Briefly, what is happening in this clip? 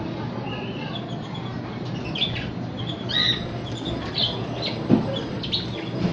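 Budgerigars and a rose-ringed parakeet in an aviary giving scattered short chirps and squawks.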